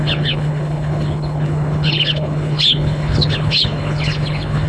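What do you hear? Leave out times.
Small birds chirping on and off over a steady low hum.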